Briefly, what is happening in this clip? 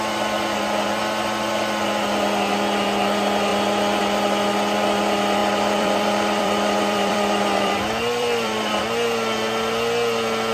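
Hamilton Beach single-serve blender motor running on a thick, still partly hard mix of banana, mango and milk.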